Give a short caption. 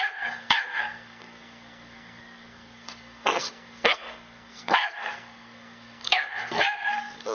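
Chocolate Labrador puppy barking in short, sharp yaps that come in clusters of two or three.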